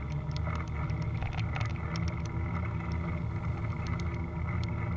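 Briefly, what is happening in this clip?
Steady low rumble of wind and road vibration picked up by a GoPro camera on a moving bicycle, with scattered sharp clicks and rattles throughout.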